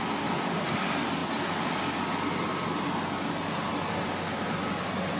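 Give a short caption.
Steady drone of fire trucks' diesel engines running at pumping speed to feed the aerial ladder streams, mixed with a rushing noise, with no sudden events.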